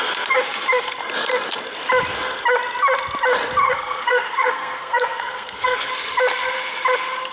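Russian hound baying in the distance, a long run of short, high yelps at about three a second: the hound giving tongue as it runs a hare's trail.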